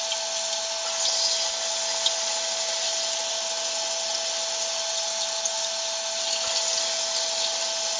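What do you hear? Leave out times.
Kitchen tap running steadily into a stainless-steel sink and over buckwheat being rinsed in a bowl, with a thin steady tone underneath.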